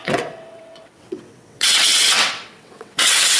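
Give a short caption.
Shop air hose pulled off a spring-loaded reel.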